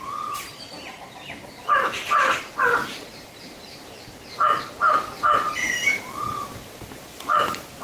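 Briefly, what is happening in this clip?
Birds calling.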